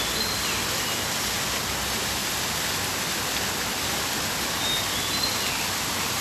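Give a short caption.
Many vertical fountain jets splashing into a shallow pool, making a steady, even rush of falling water.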